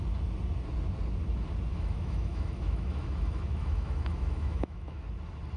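Steel wheels of a slowly moving train of loaded flat wagons rolling on new slab-track rail, a steady low rumble. There is a single click about four seconds in. About four and a half seconds in, the sound drops suddenly and becomes quieter and different.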